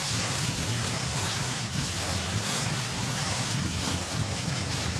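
Boat under way on water: a steady rush of water with a low hum beneath it.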